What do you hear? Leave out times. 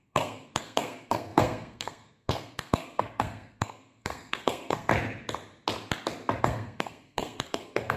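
Tap shoes striking a hard studio floor in repeated time steps (stomp, hop, step, flap, step): clusters of sharp metal taps, each ringing briefly in the room, with short pauses between groups.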